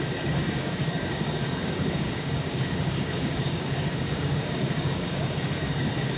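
Steady drone of running machinery: a low hum with a faint steady high whine above it, unchanging throughout.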